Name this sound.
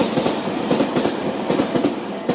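level crossing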